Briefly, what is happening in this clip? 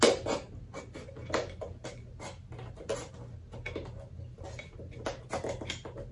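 Scissors snipping and prying at hard plastic glue containers, with scattered clicks, scrapes and knocks as the containers are handled.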